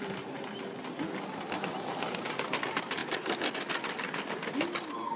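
A 16mm-scale garden-railway model train passing close by on the track. A brief hiss comes about one and a half seconds in, followed by a couple of seconds of rapid, even clicking.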